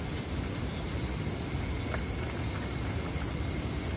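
Steady outdoor background noise: an even hiss over a low rumble, with a faint click about two seconds in.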